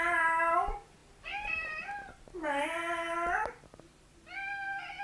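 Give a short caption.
Domestic cat meowing back and forth with a person's imitation meows.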